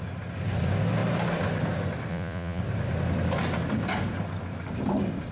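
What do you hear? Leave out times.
Dodge M886 CUCV truck's V8 engine working under load off-road.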